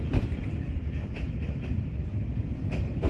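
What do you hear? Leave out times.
Passenger train coaches rolling past at close range: a steady rumble with repeated clacks of the wheels over the rail joints.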